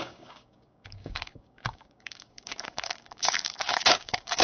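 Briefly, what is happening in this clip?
Foil wrappers of Panini Contenders Draft Picks football card packs being crinkled and torn open, along with a cardboard card box being handled.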